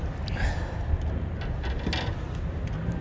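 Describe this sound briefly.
Ambience on a small fishing boat on the river: a steady low rumble of wind.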